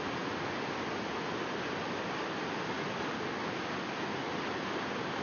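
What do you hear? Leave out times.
Whitewater rapid rushing over and between boulders: a steady, loud roar of churning water.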